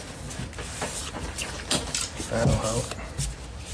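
A few light clicks and taps, with a brief low murmur of a voice about two and a half seconds in.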